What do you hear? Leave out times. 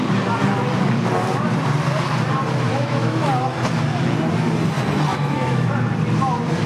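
Several banger racing cars' engines running hard as they race round the track.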